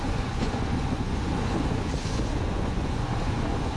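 Wind rushing over the microphone of a road bike descending at speed, a steady low buffeting that hardly changes.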